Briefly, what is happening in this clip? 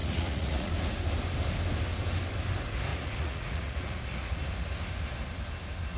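Union Pacific freight train of loaded heavy-duty flatcars and Schnabel cars rolling past over a grade crossing: a steady low rumble of wheels on rail with continuous clicking and clatter.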